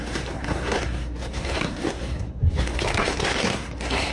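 Paper bag of powdered setting-type joint compound crinkling and rustling as it is handled and worked open, in repeated bursts with a brief lull about two and a half seconds in.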